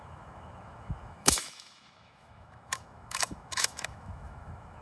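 One pretty quiet suppressed shot from a cut-down Remington 700 bolt-action rifle in 300 Blackout firing subsonic 220-grain rounds, about one and a half seconds in. About three seconds in, a quick run of sharp metallic clicks follows as the bolt is worked.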